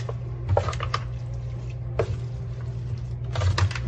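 A spatula stirring moist cornbread dressing, with eggs just mixed in, in a disposable aluminium foil pan: soft squishing with scattered short scrapes and taps against the foil, a cluster of them near the end.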